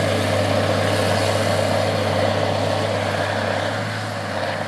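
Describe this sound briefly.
AGCO White 6175 tractor's Cummins 505-cubic-inch diesel pulling a round baler, a steady low drone heard inside the cab.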